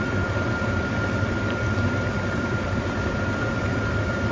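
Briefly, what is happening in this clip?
Pork intestines bubbling hard in a pan of liquid on an electric stove, a steady boiling bubble. A steady high-pitched tone runs beneath it.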